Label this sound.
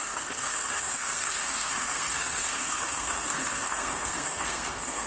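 frying pan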